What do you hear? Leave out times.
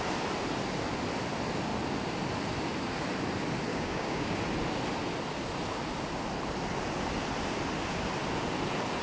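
Ocean surf.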